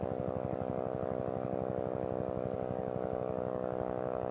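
Helicopter running: the rapid, even beat of the rotor blades over a steady engine hum, holding the same level throughout.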